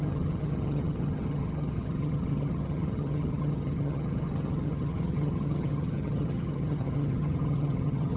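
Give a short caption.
Small portable generator engine running steadily under the load of an airless paint sprayer.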